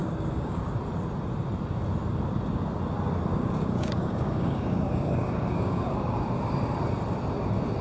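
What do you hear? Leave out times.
Steady busy road traffic: engines and tyres of passing vehicles.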